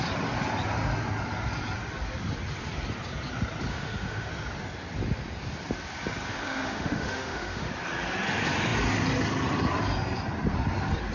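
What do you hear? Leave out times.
Ford Ranger ute's engine running as the truck drives slowly across beach sand, with a continuous low rumble and scattered knocks.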